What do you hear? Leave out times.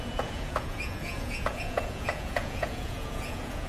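Scales being scraped off a large rohu fish with a hand-held scaler: a run of quick, sharp scraping strokes at an uneven pace, over a steady low background rumble.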